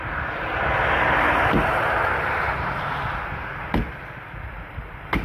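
A small axe chopping into a dead log: three sharp chops, about two seconds apart. A broad rushing noise swells and fades behind the first two.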